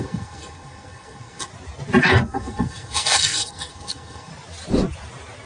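A garlic bulb being broken apart by hand, its papery skins crackling and rustling, with a few short knocks on a wooden cutting board.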